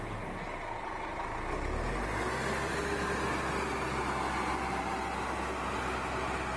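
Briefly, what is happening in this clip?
A heavy vehicle's engine running steadily.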